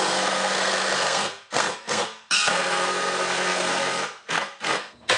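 Cordless impact driver driving screws into 2x4 framing lumber: two long runs of steady hammering buzz, each followed by a few short trigger bursts as the screw seats. It runs strongly on a freshly swapped battery.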